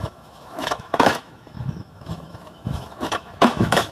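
Skateboard on concrete: a loud clack about a second in, then a quick run of clacks near the end as the board is stepped on and ridden.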